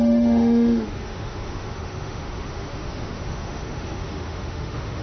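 A single drawn-out, low-pitched voice held for about a second at the start, then a steady rushing noise of water spray as the water-skier is dragged through the water and goes down. The sound is slowed down with the slow-motion picture.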